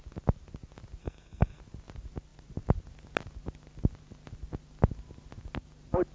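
Low steady hum with scattered, irregular sharp clicks. Near the end there are two brief snatches of a voice.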